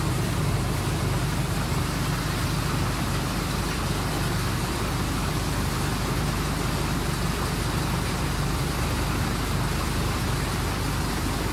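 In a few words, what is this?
rushing noise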